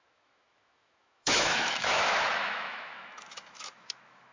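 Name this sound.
rifle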